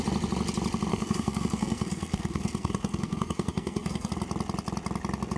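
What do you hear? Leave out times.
Triumph Bonneville T140 parallel-twin motorcycle engine running at low speed as the bike is ridden slowly.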